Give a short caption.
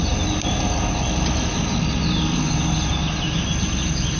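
Outdoor ambience.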